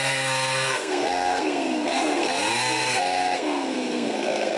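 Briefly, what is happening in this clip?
Gasoline chainsaw cutting through a felled coconut palm trunk. Its engine pitch falls and rises over and over as the chain bites into the wood in the first part.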